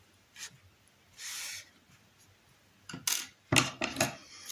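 Soft rubbing and rustling of cotton yarn being drawn through a crocheted amigurumi body with a yarn needle, with a cluster of louder handling rustles and light taps in the last two seconds.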